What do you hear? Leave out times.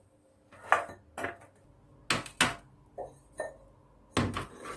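Terracotta bowls being set down one after another on a metal oven tray: a run of short clay-on-metal knocks and scrapes, about a dozen in all.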